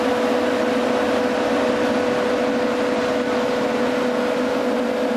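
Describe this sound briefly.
Fog cannon running: a steady rush of air and spray from its fan and misting nozzles, with a steady hum.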